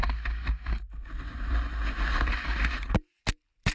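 Wind rumbling on an action camera's microphone, mixed with the hiss of skis scraping over snow. It cuts off suddenly about three seconds in, leaving a few short sharp clicks.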